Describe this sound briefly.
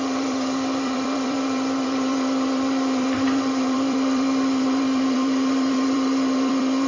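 Small electric popcorn machine running, its fan giving a steady whir with a constant hum while it heats the kernels.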